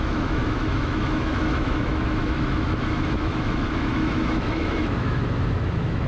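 Bajaj Dominar 400's single-cylinder engine running steadily under way, with wind noise on the microphone. The engine note shifts a little about five seconds in.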